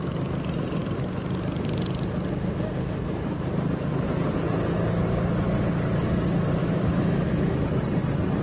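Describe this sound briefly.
Go-kart engine droning steadily as the kart drives around the track.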